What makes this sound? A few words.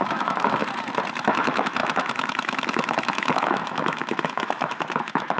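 paintball marker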